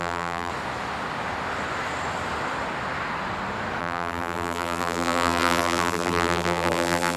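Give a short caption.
Heavy lorries' diesel engines passing on a busy road, with tyre and traffic noise throughout.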